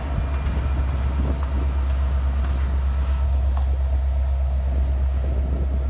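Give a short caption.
Train of BNSF GP60-series diesel locomotives passing slowly, their engines running with a heavy, steady low rumble. Wheels squeal in thin drawn-out tones.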